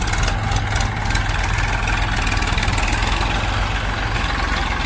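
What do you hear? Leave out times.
Massey Ferguson tractor's diesel engine running as it hauls a trolley loaded with soil.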